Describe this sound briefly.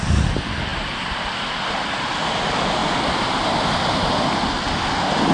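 Small waves washing onto a sandy, rocky shore.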